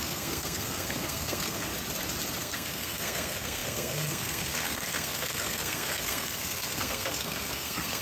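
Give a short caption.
Heavy rain pouring down steadily onto the ground, roofs and a wooden deck, with occasional sharper taps standing out.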